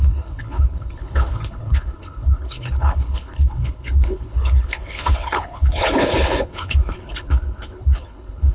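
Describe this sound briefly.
Eating at a table: many light clicks and taps of chopsticks against disposable plastic takeout bowls, over low thuds from the table.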